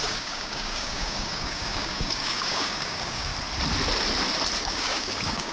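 Children splashing seawater against a rock with their hands in shallow water, over a steady wash of small waves.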